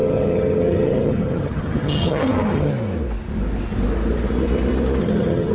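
Honda CBR1000RR Fireblade's inline-four engine heard from the rider's seat. It runs steadily, drops in revs, gives one quick throttle blip about two seconds in, then settles to a low, steady note.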